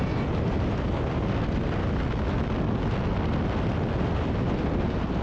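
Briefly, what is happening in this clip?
Tezgam Express passenger train running at high speed, wind buffeting the microphone over a steady loud rumble.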